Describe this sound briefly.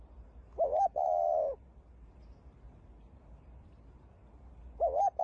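Spotted dove cooing.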